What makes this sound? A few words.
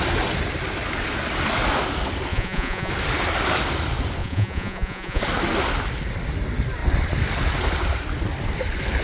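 waves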